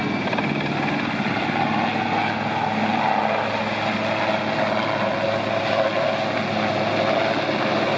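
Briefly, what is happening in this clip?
A Royal Navy AgustaWestland Merlin helicopter.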